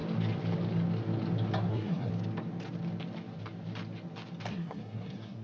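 Orchestral film score fading out, leaving a steady low hum under scattered sharp clicks of boot footsteps.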